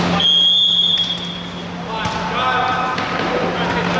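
Referee's whistle: one long, high blast near the start, signalling the set kick. About two seconds in comes a sharp knock of the ball being struck, followed by players calling out, with a steady low hum underneath.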